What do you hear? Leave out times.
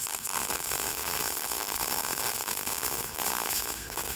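MIG welding arc crackling steadily as a steel smoke-stack pipe is welded onto a steel tank.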